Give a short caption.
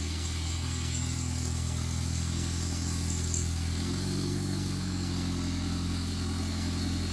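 A Honda Accord's four-cylinder engine idling steadily just after its first start.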